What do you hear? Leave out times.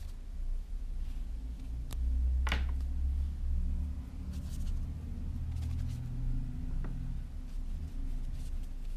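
Watercolor brush scrubbing and rubbing on paper, faint scratching strokes, under a steady low rumble. A few light ticks.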